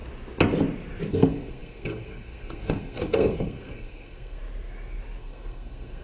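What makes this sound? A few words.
car hood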